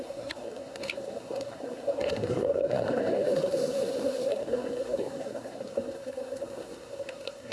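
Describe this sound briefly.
Underwater sound of scuba divers breathing through regulators.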